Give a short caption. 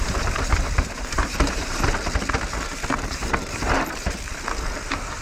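Radon Swoop enduro mountain bike descending a rough, rocky dirt trail: tyres on loose gravel and a steady rattle of the bike, with many small knocks as it goes over stones.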